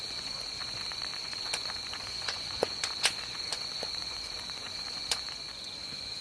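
Steady chorus of crickets, a continuous high trill, with a few faint scattered clicks and taps.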